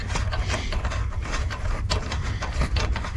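Gloved hands working a nut off a steel trailer ball coupler: faint, irregular small metal clicks and rubbing, over a steady low rumble.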